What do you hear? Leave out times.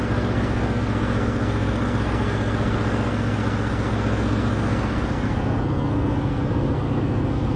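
Antonov An-2's nine-cylinder radial piston engine and propeller droning steadily in climb, heard from inside the cabin.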